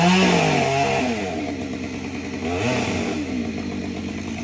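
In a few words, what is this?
chainsaw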